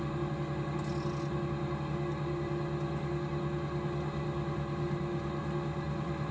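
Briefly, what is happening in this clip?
Twin Continental geared, turbocharged six-cylinder piston engines of a Cessna 421 Golden Eagle running steadily at low power, heard from inside the cockpit as a constant droning hum while the plane rolls on the ground at night.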